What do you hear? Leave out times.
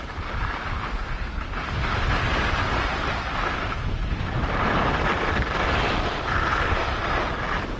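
Wind buffeting the microphone and skis hissing over the snow during a downhill ski run.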